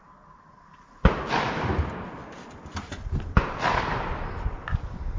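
Two shotgun shots about a second in and again about two seconds later, each a sharp bang followed by an echo that rolls away over about a second.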